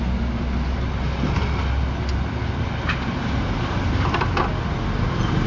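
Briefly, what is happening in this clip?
Steady low rumble of a commercial wok stove's gas burner, with a few sharp metallic clanks as a steel box of chopped scallions is handled against the stove top.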